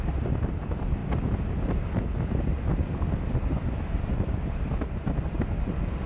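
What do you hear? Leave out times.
Wind buffeting the microphone of a camera on a motorcycle riding at road speed: a steady, low rumbling rush.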